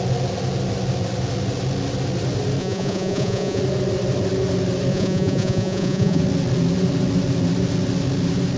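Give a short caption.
A harsh, distorted noise drone from a grindcore record.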